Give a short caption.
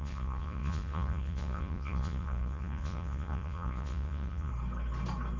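Bathtub drain slowly taking down standing dirty water after plunging: faint irregular drips and small gurgling clicks over a steady low hum, the sign of a clog only partly cleared.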